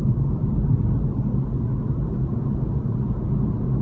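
Steady low rumble of road and wind noise inside the cabin of a moving BMW i3 electric car, with the windows down; there is no engine sound.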